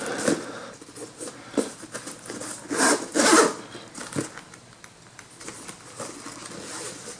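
Zipper of a Maven binocular case being zipped closed, with two short zip strokes about two and a half seconds in, among light clicks and rubbing as the case is handled.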